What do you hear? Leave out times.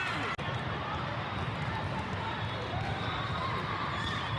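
Volleyball-hall din.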